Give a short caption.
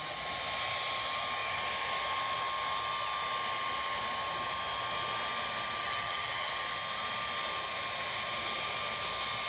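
Turbofan engines of a KC-10 Extender tri-jet tanker running at high power during its takeoff roll. A loud, steady roar carries steady high whining tones.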